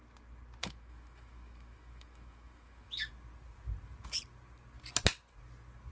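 The metal kiss-lock clasp and frame of a fabric coin purse clicking and rattling as it is worked open and shut, with a sharp double snap a little after five seconds as it closes.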